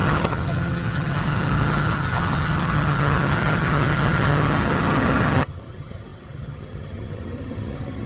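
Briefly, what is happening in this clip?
Toyota Land Cruiser HDJ80's 4.2-litre turbo diesel engine revving hard under load, its pitch rising and falling as the truck churns up a muddy slope.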